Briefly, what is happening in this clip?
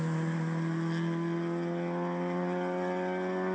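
Rally cars' engines run at high revs, climbing in pitch through the gears and dropping sharply at each change, as the small hatchbacks come past one after another.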